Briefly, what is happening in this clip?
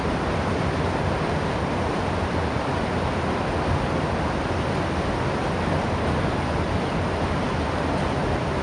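Hailstorm pouring down: a steady, dense hiss of falling hail and rain that does not let up.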